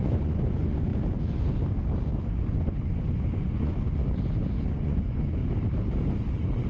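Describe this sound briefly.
Steady low rumble of wind buffeting the microphone, unbroken throughout.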